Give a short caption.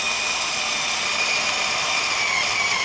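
HYTORC Lithium Series II battery-powered torque wrench tightening a 1¼-inch fine-thread nut to 2,000 ft-lbs: a steady motor whine and gear noise whose pitch slowly falls as it runs.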